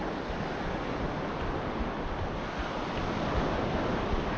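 Small ocean waves breaking and washing up a sandy shore, a steady surf wash, with wind buffeting the microphone.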